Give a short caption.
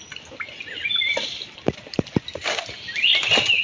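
Small birds chirping in short calls.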